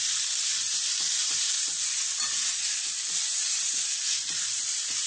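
Sliced red onions sizzling in a little hot oil in a non-stick frying pan, with a slotted plastic spatula scraping and clicking against the pan as they are stirred.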